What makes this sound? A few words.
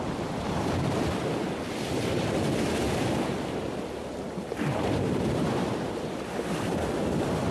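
ocean waves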